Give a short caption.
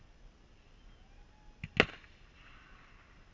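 Aerial fireworks launching and bursting.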